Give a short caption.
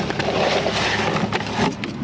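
Rustling and knocking of cardboard boxes and rubber-banded bundles of leafy greens being handled in a car trunk, over a steady low hum.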